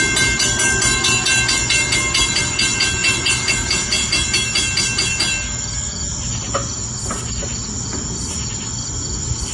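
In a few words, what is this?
crossing bell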